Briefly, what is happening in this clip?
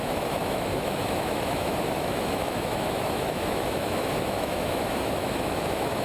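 Steady, unbroken rushing of a foam RC model plane (Easystar II) in flight, heard from its onboard GoPro: airflow over the camera mixed with the plane's electric pusher propeller.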